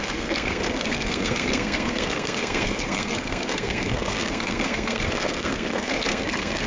Walking around with a baby buggy. recorded with a h4n
Ulm, Germany, 26 September 2012